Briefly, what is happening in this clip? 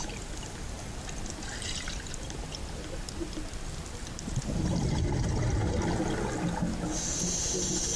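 Water trickling and bubbling.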